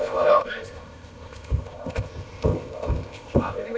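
A short shout, then about five scattered dull thuds over the next two seconds from play in a krachtbal match on grass.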